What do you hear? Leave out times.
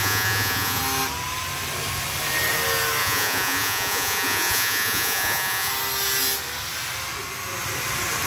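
Handheld electric power tool whining as it works on fiberglass sheeting on an iron frame.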